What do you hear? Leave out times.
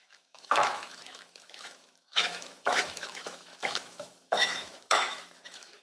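Flour batter being mixed in a bowl: a utensil scrapes and clinks against the bowl in a series of separate strokes, some ringing briefly.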